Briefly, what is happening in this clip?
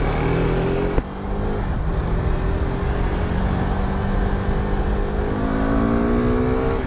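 KTM RC 390's single-cylinder engine accelerating, its pitch climbing.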